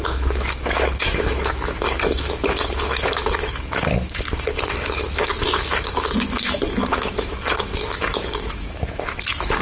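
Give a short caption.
A person eating mutton curry and chicken biryani: a steady run of small biting and chewing clicks.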